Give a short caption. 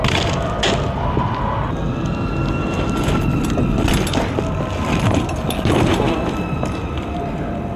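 BMX bikes riding on rough concrete, with about seven sharp clacks and thuds spread through, from wheels and frames hitting the ground on tricks and landings.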